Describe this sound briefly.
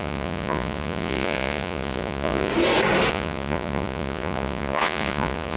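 Dishes and racks knocking and clattering in a commercial kitchen dish room over a steady machine hum, with a few short bursts of rushing noise.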